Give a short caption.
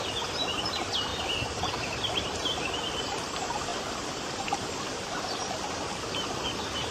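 Water from a stone-column garden fountain steadily trickling and splashing onto pebbles.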